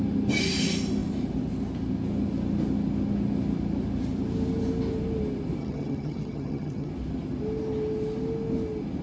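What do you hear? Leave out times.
Stockholm metro train running in a tunnel, heard from inside the car: a steady rumble of wheels and running gear.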